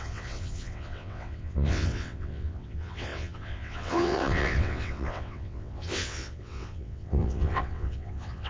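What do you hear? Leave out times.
River water sloshing and splashing around a person wading neck-deep and pushing a floating metal basin, with several louder splashes at uneven intervals.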